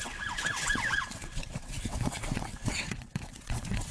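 A police siren yelps rapidly up and down for about a second, then stops, followed by a run of heavy footfalls with the body camera thumping and jostling as the wearer runs.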